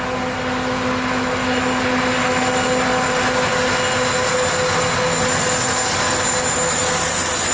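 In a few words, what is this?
diesel locomotive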